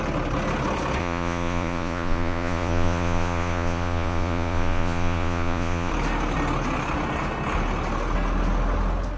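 Heavy truck engine running steadily with a deep rumble as the truck drives off. It fades out quickly at the very end.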